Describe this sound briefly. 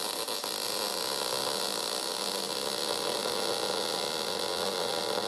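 Electric welding arc burning steadily down inside a drilled hole in quarter-inch steel plate, laying a plug weld.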